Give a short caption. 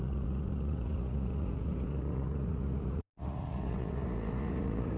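Motorcycle engine running on the move, its pitch rising and falling with the throttle.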